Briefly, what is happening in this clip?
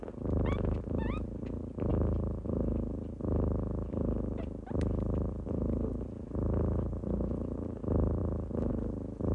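Kittens purring close up.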